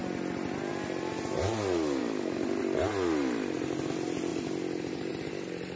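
Stihl MS 462 two-stroke chainsaw running, its engine pitch dipping and rising twice before settling into a steady run that fades slightly near the end.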